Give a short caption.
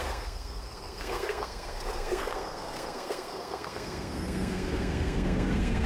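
Lakeside ambience: water lapping against a dock and moored boats over a low wind rumble and a steady high tone.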